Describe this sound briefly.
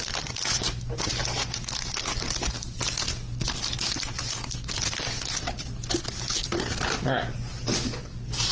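Plastic shrink wrap tearing and crinkling as a trading-card box is opened, with irregular crackles and small clicks as the cardboard and the wrapped packs inside are handled.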